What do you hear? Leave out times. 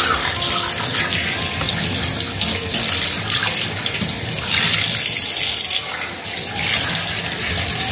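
Kitchen tap running full into a sink as small glass cups are rinsed under the stream.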